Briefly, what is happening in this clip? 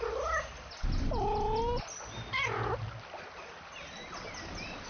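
Cats meowing: many short calls one after another, some rising and some falling in pitch, with faint high chirping in the background.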